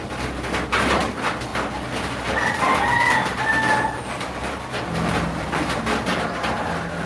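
A rooster crowing once, about two and a half seconds in, over scattered light knocks.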